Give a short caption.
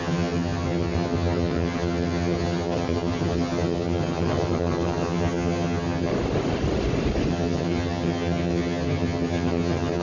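Baltic Sea surf breaking on a sandy shore: a continuous wash of rough waves that swells as each breaker comes in, with wind buffeting the microphone in a low rumble underneath.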